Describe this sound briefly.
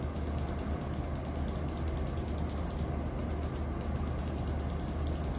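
Computer mouse scroll wheel ticking in quick runs of clicks, with short pauses between the runs, over a steady low hum.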